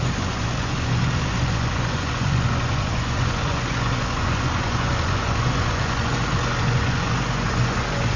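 Zetor 2190 tractor's diesel engine running steadily with a low, even hum while it drives a herbicide sprayer.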